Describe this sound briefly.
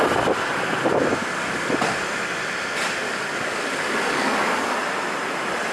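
Wind buffeting the microphone of a camera moving along a street, over steady road and traffic noise.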